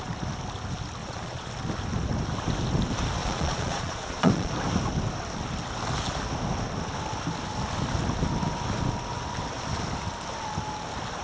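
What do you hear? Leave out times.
Water rushing along the hulls of a Taipan catamaran sailing at speed, mixed with wind buffeting the microphone.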